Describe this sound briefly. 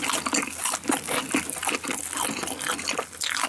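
Close-miked chewing and crunching of crispy fried chicken and jjajang noodles, a dense run of wet clicks and crunches.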